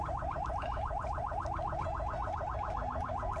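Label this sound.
ambulance siren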